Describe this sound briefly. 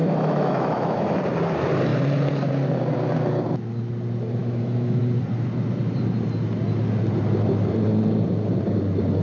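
Off-road racing buggy engines running hard along a dirt track, a steady engine drone with swells of noise as cars pass.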